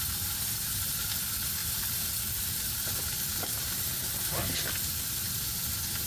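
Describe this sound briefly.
Ribeye steak sizzling as it fries in a hot pan, a steady hiss with a few light clicks and knocks from handling the pan and steak.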